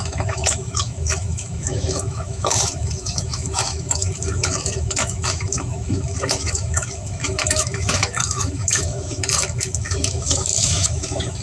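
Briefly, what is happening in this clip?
A person eating pepperoni pizza close to the microphone: chewing and lip-smacking in short, irregular clicks over a low steady hum.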